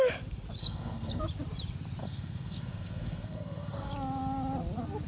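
Chickens calling: a loud held call cuts off just after the start, then soft clucks about half a second in, and a longer, steady, drawn-out hen call a little past the middle, ending in a few short notes.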